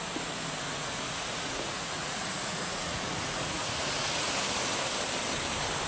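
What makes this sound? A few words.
rushing noise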